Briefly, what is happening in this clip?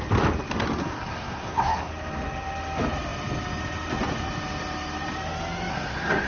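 Garbage truck working: engine running with a pitched whine that rises and falls, broken by sharp clanks and knocks.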